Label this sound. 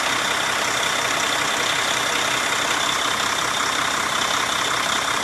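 truck engine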